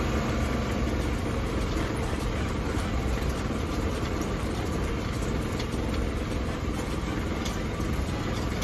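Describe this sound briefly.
Vehicle engine running steadily, heard from inside the cab while driving, with a few faint rattles.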